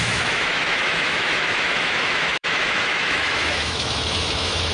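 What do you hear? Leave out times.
Heavy rain pouring onto a wet street, a steady hiss with a low rumble underneath.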